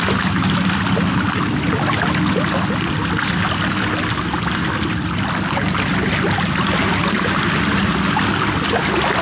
Detroit, MI, USA - Soothing Waves on Belle Isle Beach
This clip is a straight-through take of soothing waves washing ashore at Detroit's Belle Isle park. This approach is designed to present the field recording in its original, sparkling audiophile quality. I am lucky enough to currently have access to the amazing CROWN SASS stereo mic, which captures great audio motion as your subject (here its waves and light boating ambiance)moves from one channel to the other. This recording was made on the far tip of Belle Isle that points out towards Lake St. Clair, with the Crown MIC secured just 1-2 feet away from the water's edge. Wind screen and low cut were utilized to reduce wind noise. Was an ideal recording day, good warm weather with relatively little wind or airplane interference.